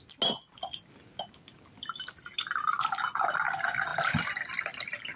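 Pink lemonade poured from a glass pitcher into a glass tumbler, a steady splashing pour that starts about one and a half seconds in and runs on as the glass fills. A single sharp click comes about half a second in, before the pour.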